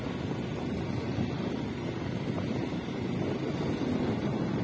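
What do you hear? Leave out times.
Motorcycle running steadily along the road, its engine and road noise mixed with wind buffeting the microphone.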